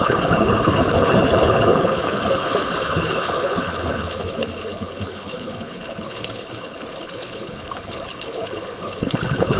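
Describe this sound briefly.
Underwater sound from a scuba diver's regulator.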